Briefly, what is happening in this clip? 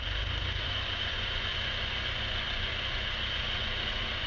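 John Deere 2020 tractor's four-cylinder gasoline engine running as the loader tractor drives.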